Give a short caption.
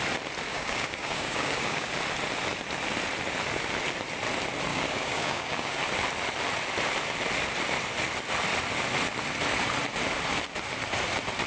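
Heavy typhoon rain pelting a wet asphalt road and the runoff flowing across it, a steady dense hiss of drops.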